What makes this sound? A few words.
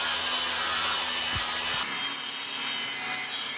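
angle grinder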